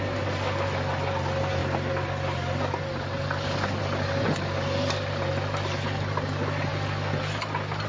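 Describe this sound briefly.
Komatsu bulldozer's diesel engine running at a steady, even speed, with a few faint clicks over it.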